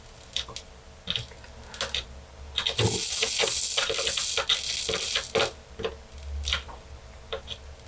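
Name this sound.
soldering iron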